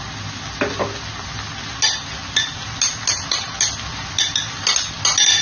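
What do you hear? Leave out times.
Wooden spatula stirring a thick, flour-thickened chicken pie filling in a stainless steel pot.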